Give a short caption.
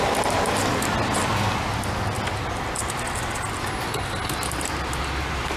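Chainsaw chain links clinking and rattling as the loose chain is worked by hand into the bar groove and around the drive sprocket: scattered light metallic clicks at irregular intervals.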